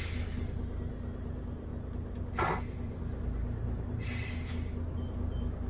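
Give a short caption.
Mitsubishi Fuso Aerostar city bus's diesel engine idling steadily while the bus stands, heard from inside.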